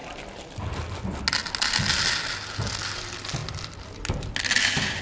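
A plastic bag of dry cat food crinkling as kibble is poured out of it onto a plastic plate, in two bursts.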